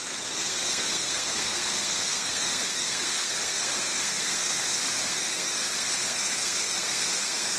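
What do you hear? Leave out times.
A 45-foot waterfall pouring steadily over a rock ledge: a loud, even rush of falling water.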